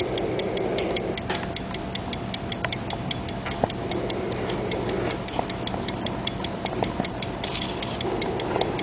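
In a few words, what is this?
pocket watch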